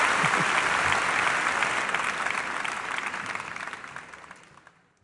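Audience applauding, a dense patter of clapping that fades steadily away to silence about five seconds in.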